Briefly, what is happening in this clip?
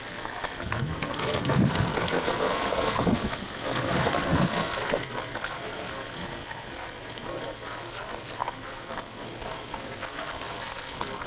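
Shallow sea water splashing and sloshing as a rottweiler wades and lunges after fish, over a steady hiss.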